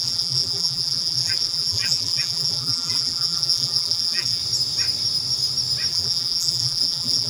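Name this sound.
insect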